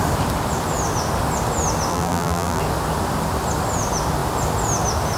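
Woodland ambience: a songbird sings four short phrases of quick, high, falling chirps, the last ending in a held high note, over a steady low rushing background.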